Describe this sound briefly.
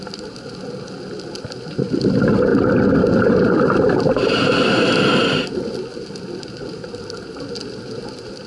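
Scuba diver's regulator breathing, heard through an underwater camera housing.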